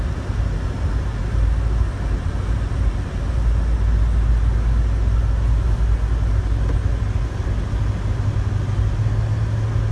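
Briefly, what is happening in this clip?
Steady low rumble of a vehicle's engine and tyres, heard from inside the cabin while driving on a snow-covered road.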